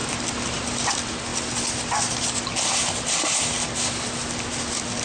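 Soft rustling and crinkling of a small organza gift bag and crinkle-paper confetti handled by hand as the bag is filled: a few scattered crinkles, the loudest a little past two and a half seconds in.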